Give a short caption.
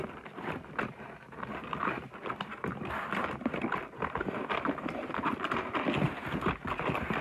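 A boxed dinosaur toy being unboxed: plastic and cardboard packaging rustling and crackling.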